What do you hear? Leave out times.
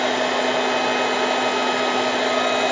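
Sun Joe SBJ601E 10-amp electric leaf blower running on its high speed (stage 2): a steady whine over a rush of air.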